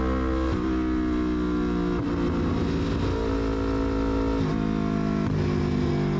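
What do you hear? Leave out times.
Yamaha MT-03's 321 cc parallel-twin engine through an SC-Project full CRT aftermarket exhaust, loud as the bike is ridden through town. The revs climb and drop several times as it accelerates and shifts gears.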